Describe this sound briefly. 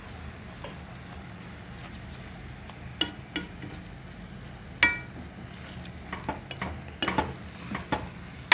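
Wooden spoon stirring turnip and spinach curry in a nonstick pot, scraping and knocking against the pot at irregular moments over a steady low hum.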